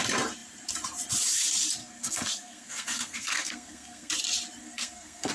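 Hand tools and cardstock pattern pieces handled on a workbench: a string of sharp knocks and clicks as tools are moved and set down, with the card sliding and rustling about a second in.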